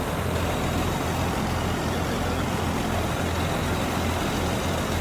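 Rice combine harvester's diesel engine running steadily close by, a continuous heavy engine sound with a strong low hum.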